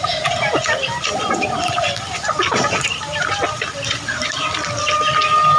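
Aseel rooster pecking at a plastic feeder: scattered, irregular light ticks and taps of beak on plastic, against faint background voices and calls.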